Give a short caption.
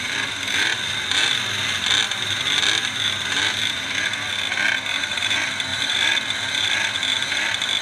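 Many small two-stroke moped engines running together, idling and being revved, their overlapping pitches wavering up and down in a continuous buzzing din.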